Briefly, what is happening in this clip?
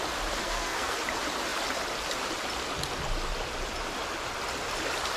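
Shallow river riffle running over stones: a steady, even rush of water.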